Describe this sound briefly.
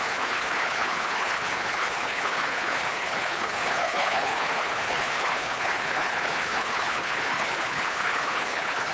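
Large concert-hall audience applauding in a steady, sustained ovation at the close of a performance.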